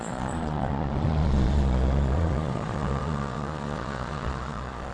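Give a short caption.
A motor vehicle passing.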